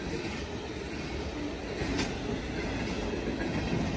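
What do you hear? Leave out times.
Union Pacific freight train of tank cars and autorack cars passing close by at speed: a steady rumble of steel wheels on the rails, with a clickety-clack and a few sharp clicks as the wheels cross rail joints.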